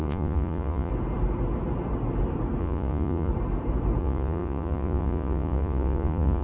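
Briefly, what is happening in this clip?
Cabin sound of a 2018 Tesla Model 3 driving at about 35 mph: a steady low rumble of road and tyre noise.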